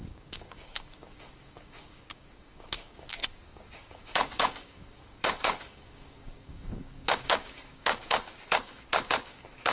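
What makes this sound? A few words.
pistol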